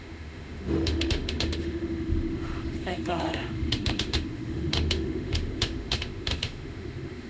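A run of sharp, irregular clicks or taps in clusters, starting about a second in, over a steady low hum, with a short voice about three seconds in.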